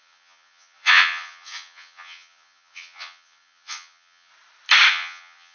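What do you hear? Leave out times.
Cleaver chopping through raw frog legs and striking a wooden cutting board.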